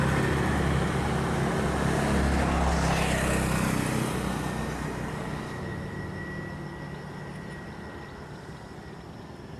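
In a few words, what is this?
road traffic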